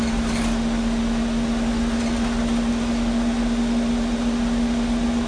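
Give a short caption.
Alexander Dennis Enviro200 single-deck bus under way, heard from inside the rear of the saloon: the engine and cooling fan drone steadily and loudly, with a few short rattles and knocks from the bodywork.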